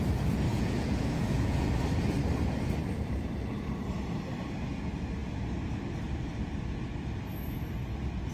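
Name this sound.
freight train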